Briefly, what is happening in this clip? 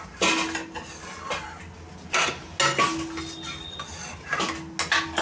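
Steel spoon knocking and scraping against the side of a kadai while thick milk with chushi pieces is gently stirred: several sharp clinks, some leaving a brief low ring from the pan.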